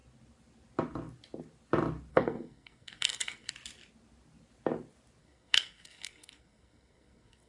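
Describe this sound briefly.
Handling of makeup containers and a small metal spatula scraping eyeshadow and glitter: a series of short scrapes, taps and clicks with pauses between them.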